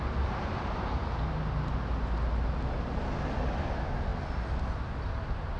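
Steady outdoor background noise with a strong low rumble.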